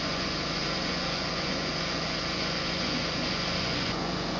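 A small engine running steadily: an even, unbroken drone.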